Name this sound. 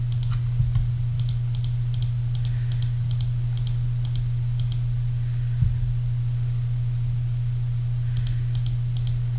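computer mouse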